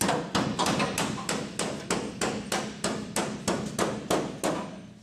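Hammer blows on the sheet-steel floor pan and rocker of a 1957 Chevy Bel Air, a quick even run of about four taps a second that weakens and stops near the end.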